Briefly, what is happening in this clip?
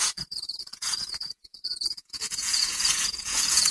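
A cricket chirping in short repeated trills.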